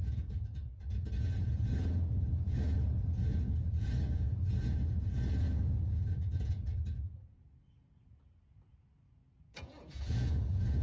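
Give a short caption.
Cold start of a mild-cammed, Vortec-headed 383 stroker small-block V8.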